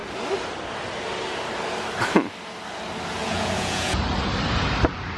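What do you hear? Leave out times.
Steady outdoor rushing noise with a few faint clicks and taps scattered through it.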